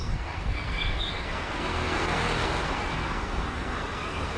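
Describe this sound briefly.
Road traffic: a vehicle going past.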